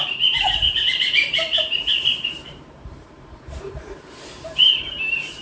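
A high, warbling, bird-like whistle blown for nearly three seconds, then again for about a second near the end.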